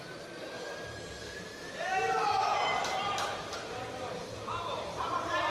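Voices shouting in a large hall, loudest from about one and a half seconds in and again near the end: shouts of encouragement for a lifter during a heavy barbell squat attempt. A couple of sharp knocks or claps come around the middle.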